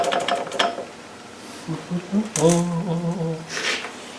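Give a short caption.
Gears and shafts of a Land Rover R380 five-speed manual gearbox clicking and ratcheting as the shafts are worked by hand.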